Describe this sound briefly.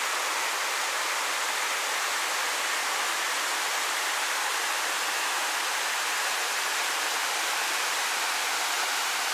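Waterfall pouring down a rock face onto rocks and a shallow pool: a steady, even rush of water with little low rumble.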